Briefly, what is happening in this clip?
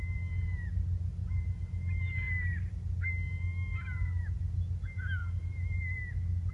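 Seagulls calling.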